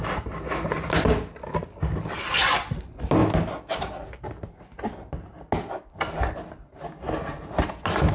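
The thin white plastic sheet of an IKEA Variera bag dispenser being handled and bent into a tube: plastic rubbing and scraping, with a scatter of sharp clicks and knocks and a longer scrape about two seconds in.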